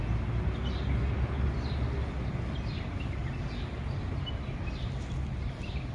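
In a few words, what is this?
stream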